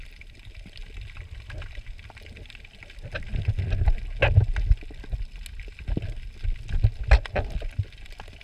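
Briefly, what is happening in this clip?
Water heard through a camera held underwater.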